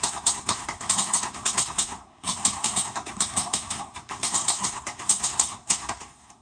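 Rapid clicking like fast keyboard typing, about five clicks a second, in two runs with a brief break just before 2.5 s in, fading out near the end.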